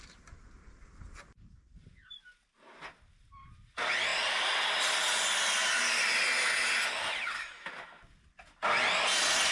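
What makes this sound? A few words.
cordless drill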